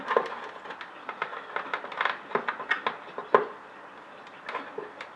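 Irregular small clicks and scrapes of a power cord and a hand tool being worked into the plastic strain-relief channels of an opened battery-charger case, with one sharper click about three and a half seconds in.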